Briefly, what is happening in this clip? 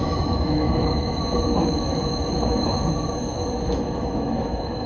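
Train wheels squealing against the rails on a sharp curve.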